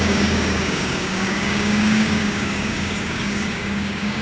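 Road traffic: a motor vehicle's low engine hum fading about a second in, over a steady wash of traffic noise.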